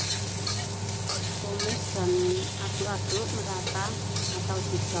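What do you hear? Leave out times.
Food sizzling in hot oil in a steel wok while a metal spatula stirs and scrapes it, with frequent clicks and short squeaks of metal on metal. A steady hum runs underneath.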